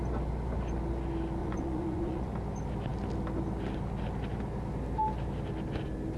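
Lorry's diesel engine running steadily at low speed, a low rumble heard from inside the cab, with a faint hum that comes and goes and light rattles. A short high beep sounds about five seconds in.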